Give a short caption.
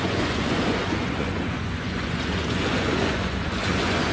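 Water lapping and wind buffeting the microphone over a low steady hum from a passing naval escort ship's engines.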